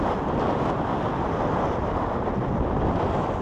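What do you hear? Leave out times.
Wind rushing over an action camera's microphone during a downhill ski run, with the skis hissing and scraping over the snow.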